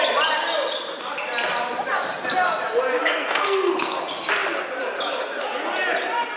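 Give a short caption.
Live basketball game on a hardwood gym floor: the ball dribbling, sneakers squeaking and players and spectators calling out, all echoing in the hall.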